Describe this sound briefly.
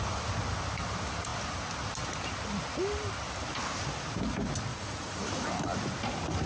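Scattered sharp clicks and knocks of gear being handled near a phone lying on a truck bed.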